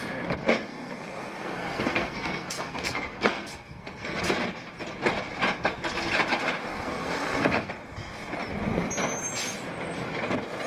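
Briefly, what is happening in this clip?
Peterbilt 320 natural-gas automated side-loader garbage truck at work: the engine running and revving up and back down, brakes squealing briefly as it stops, and repeated metallic clanks and bangs from the side arm and carts.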